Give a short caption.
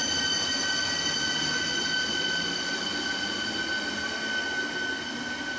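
Double-deck electric multiple unit (ČD class 471 CityElefant) running past on the track.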